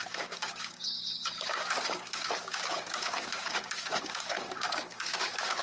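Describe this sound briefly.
A dog splashing its muzzle about in a plastic bucket of water: fast, continuous sloshing and splattering, broken by a few short pauses.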